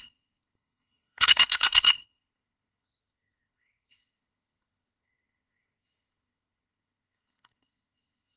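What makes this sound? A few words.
woodpecker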